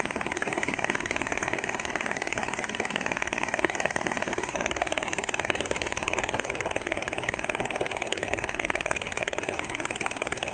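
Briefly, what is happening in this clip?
Small brushed DC motor driving a homemade crank-and-diaphragm air pump, running steadily with a whir and a fast mechanical chatter from the pump's strokes.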